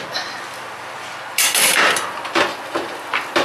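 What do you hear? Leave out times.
Oven door opened.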